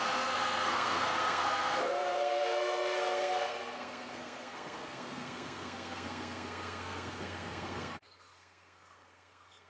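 Steam-hauled passenger train of C58 363 running away round a curve, its coaches rolling on the rails. A train whistle of several pitches sounding together goes off a little under two seconds in and lasts about a second and a half. The train sound drops off, then cuts out sharply near the end to quiet air with faint bird chirps.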